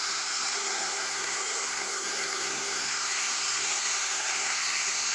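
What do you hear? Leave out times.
Dong Cheng handheld electric plunge router running at full speed, its bit cutting carved grooves into a wooden board.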